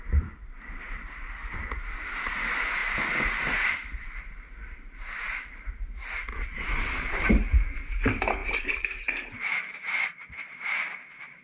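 Damp grout sponge rubbing across freshly grouted porcelain floor tile as the grout haze is cleaned off: a steady scrubbing hiss, then a run of separate wiping strokes. The strokes turn quieter and shorter near the end.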